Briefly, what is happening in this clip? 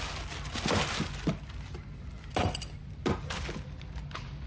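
Household objects being handled and set down during rummaging: a string of sharp knocks and thumps.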